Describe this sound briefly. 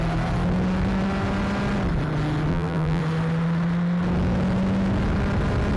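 Yamaha FZ1's inline-four engine running at high revs under a loud, steady rush of noise.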